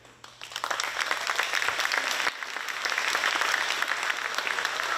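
Audience applauding. It starts about half a second in, swells quickly and tapers off near the end.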